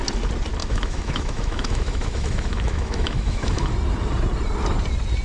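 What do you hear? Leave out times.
Wind rushing over the camera microphone and tyre noise from a mountain bike riding fast down a dirt trail, with scattered clicks and rattles from the bike over the bumps.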